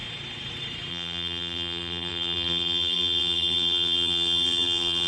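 Yamaha MT-15's 155 cc single-cylinder engine running steadily as the motorcycle rides toward the listener, growing louder as it approaches.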